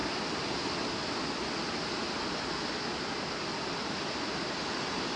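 Rough sea surf breaking and washing steadily near the shore, churned up by typhoon swell.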